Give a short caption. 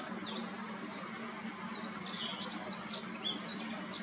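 Dunnock singing.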